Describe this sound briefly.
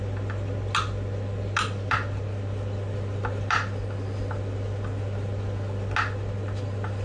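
Irregular light clicks and ticks of a hex driver working screws into a metal RC-car motor mount, over a steady low hum.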